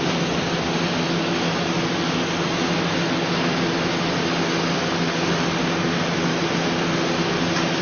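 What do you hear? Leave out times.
Steady drone of an instant noodle production line running: an even machine noise with a constant low hum.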